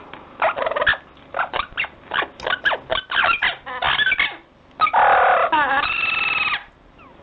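Rose-ringed parakeet calling: a rapid run of short, harsh chattering calls, then a longer, louder call that ends in a short held note.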